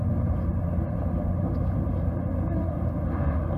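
A steady low rumble of outdoor street noise, with faint, indistinct crowd voices coming in near the end.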